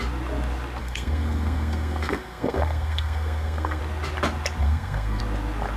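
A man drinking from a can of iced tea: soft swallowing gulps and a few small wet mouth clicks.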